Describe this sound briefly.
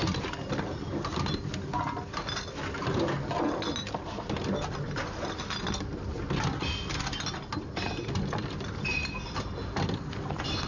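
Glass bottles and cans clinking and clattering as they are fed one after another into reverse vending machines and carried off inside.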